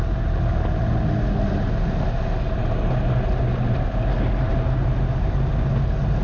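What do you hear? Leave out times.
2015 Harley-Davidson Dyna Low Rider's Twin Cam 103 V-twin running at track speed. The engine note rises and falls as the rider works the throttle through the corners, with steady wind noise on the bike-mounted microphone.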